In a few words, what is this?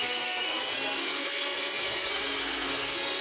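hand mixer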